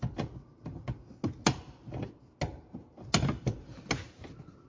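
Irregular clicks and knocks of hard plastic car interior trim being handled and fitted under the glove box, about four of them louder than the rest.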